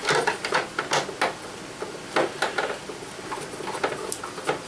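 Screwdriver turning a screw in the plastic back case of a National RX-5100 boombox: irregular small clicks and scrapes.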